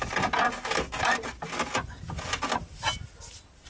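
Ratchet strap being cranked, its ratchet rasping and clicking with each pull of the handle: about six strokes in the first three seconds, then it stops. The strap is under load, pulling a track loader's drive table forward.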